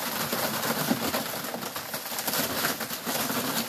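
Dry corn husks rustling and crackling as a load of unshucked ear corn slides off a truck's tailgate on a cargo unloader's sheet, with ears dropping onto the ground.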